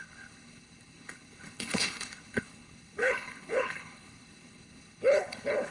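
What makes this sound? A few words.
arrow impact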